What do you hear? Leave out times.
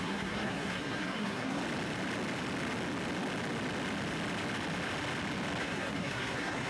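Flex-wing microlight trike's engine and propeller running steadily in cruise, mixed with wind rushing over the microphone. The sound holds at one level and pitch throughout.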